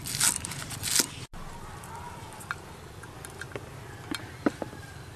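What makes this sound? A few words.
knife chopping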